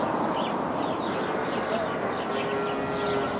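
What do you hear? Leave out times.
Small birds chirping, many short calls overlapping over a steady outdoor background hiss.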